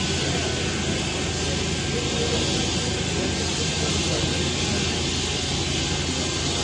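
Steady workshop background noise: an even hiss with a low hum beneath it, unchanging throughout.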